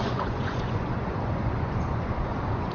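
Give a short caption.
Shallow river water flowing.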